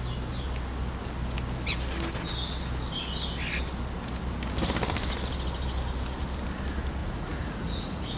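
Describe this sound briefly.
European starlings at a garden feeder: repeated short flurries of wingbeats as birds fly on and off, with brief high chirps and calls scattered between them.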